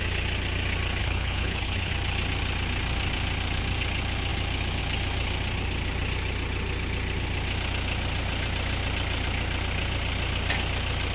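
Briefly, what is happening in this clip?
Engine idling steadily.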